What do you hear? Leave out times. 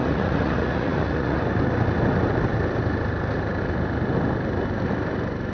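Small motorcycle engine running under way, with wind rushing over the microphone.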